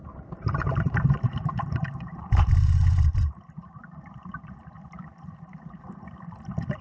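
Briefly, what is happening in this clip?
A diver breathing underwater through a surface-supplied (Nemo hookah) regulator.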